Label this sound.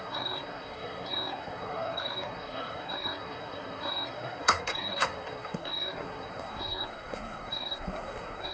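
patient monitor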